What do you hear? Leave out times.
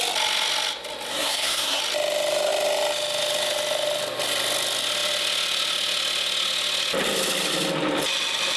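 Bowl gouge cutting a spinning maple bowl on a wood lathe: a dense scraping, shearing noise of the tool edge peeling shavings off the wood. The sound changes abruptly several times as the clips change.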